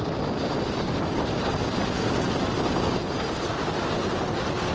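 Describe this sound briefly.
Cabin noise of a moving bus: steady engine and road rumble with a faint, held whine.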